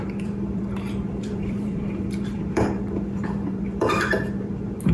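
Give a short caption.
A fork tapping and scraping in a china bowl as food is cut and picked up: a few faint, scattered clicks.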